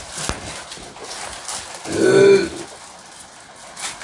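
Silk saree fabric rustling as it is lifted and unfolded on a counter, with a sharp click about half a second in. Just after two seconds comes a single short pitched vocal sound, under a second long, louder than everything else.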